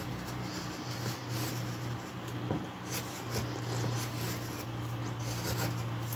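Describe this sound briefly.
A knife blade shaving curls off a wooden stick by hand, irregular short scraping strokes, over a steady low hum.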